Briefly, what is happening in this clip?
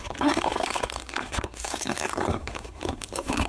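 Toy packaging being torn open and crumpled by hand: irregular tearing, rustling and crinkling with occasional sharp clicks.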